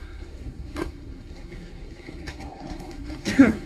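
A man coughs once near the end, over a faint steady hum.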